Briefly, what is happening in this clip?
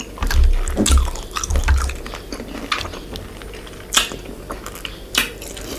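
Wet eating sounds of fish head and fish curry eaten by hand: chewing, lip smacks and sucking at the bones.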